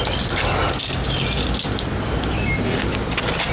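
Scattered light clicks and metallic rattles from a steel tape measure being handled, its extended blade held against the truck's wheel arch, over a faint steady hum.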